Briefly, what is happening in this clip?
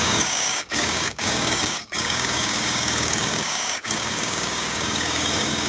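Cordless drill boring into the front of an Ultion 3* Diamond euro cylinder lock held in a vise, drilling through toward the lock's firing pin.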